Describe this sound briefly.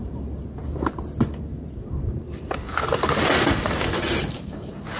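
Gloved hands spreading and patting loose soil in a raised bed.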